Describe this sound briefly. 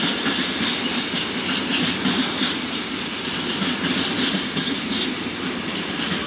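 Siemens Vectron electric locomotive passing at speed with a freight train of intermodal flat wagons, partly loaded and partly empty.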